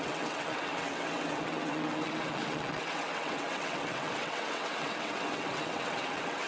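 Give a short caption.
Marvel 8-MK-1 Series 8 Mark vertical band saw running steadily under power: a constant machine hum from the motor and blade drive, with the blade moving around its wheels.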